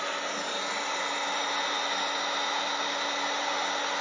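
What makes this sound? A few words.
heat gun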